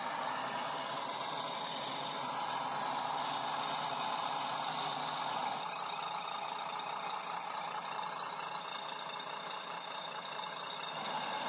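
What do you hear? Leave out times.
Simulated truck diesel engine sound from an RC sound module, played through a small speaker in the cab of a 1/14 Mercedes-Benz RC truck. It idles steadily.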